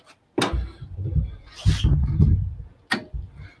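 Clicks and knocks of a metal espresso portafilter being handled on the counter: a sharp click about half a second in, low rumbling handling noise with a louder knock around two seconds in, and another click near the end.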